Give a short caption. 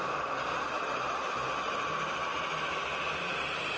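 Radio-controlled scale Mercedes-Benz truck running, its engine-sound unit giving a low, pulsing diesel rumble over a steady higher hum.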